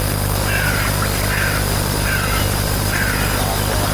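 A bird calling about five times in a row, short harsh calls a little under a second apart, over a steady low hum.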